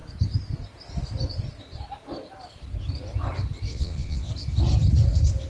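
Outdoor harbour ambience: faint bird chirps over uneven low rumbling on the microphone, which is strongest about four and a half seconds in.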